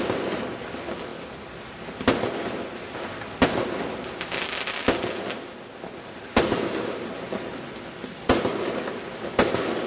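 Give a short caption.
Fireworks going off.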